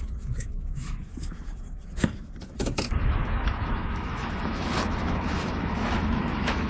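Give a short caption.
Ford F-150 pickup driving on a dirt road, heard from inside the cab: a low rumble with scattered rattles and clicks.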